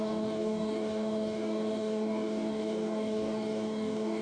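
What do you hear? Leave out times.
Steady machine-like hum: one low tone with several higher tones stacked above it, unchanging.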